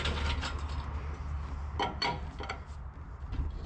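Light metallic clinks and knocks from a chain-hung engine hoist as its load is lowered, with two sharp clinks about two seconds in, over a steady low hum.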